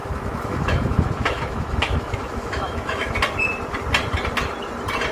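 Truck-mounted borewell drilling rig's engine running steadily. Irregular short knocks and clicks sound over it as steel drill pipes are handled.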